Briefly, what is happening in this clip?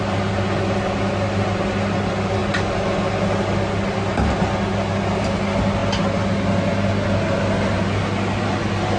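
Steady low hum of a kitchen fan running, with a few sharp clicks and scrapes of the wok and a wooden spatula against a plate as the stir-fry is served.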